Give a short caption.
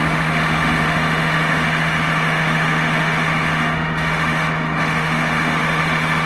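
Fire engine's motor running steadily, a constant drone.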